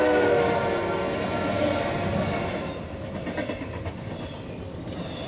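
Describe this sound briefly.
A Norfolk Southern freight led by GE C40-9W locomotives passing at speed.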